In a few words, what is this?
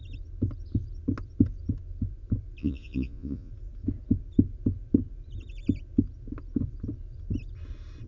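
barn owl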